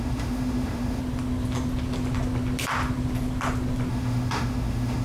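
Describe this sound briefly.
Peregrine falcon tearing at quail meat with its beak: scattered short clicks and snips.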